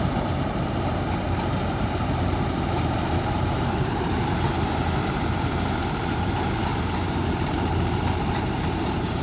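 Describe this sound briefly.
Tractor-mounted combine harvester running as it cuts wheat.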